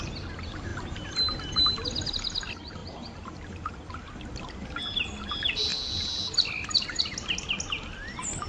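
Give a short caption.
Birds chirping and calling over a steady low background hiss.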